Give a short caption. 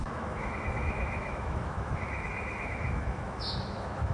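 Crusty sourdough loaf crackling as hands squeeze and handle it, in clusters of sharp crackles, while small birds chirp in short runs in the background.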